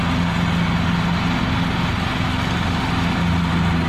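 Engine of a new 18.5-horsepower Craftsman riding lawn mower running steadily as it drives across a lawn mowing grass.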